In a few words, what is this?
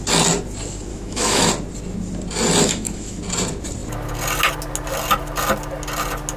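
wood abrading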